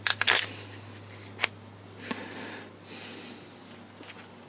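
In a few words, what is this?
bolt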